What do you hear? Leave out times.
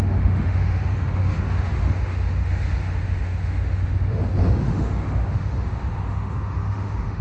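Train passing.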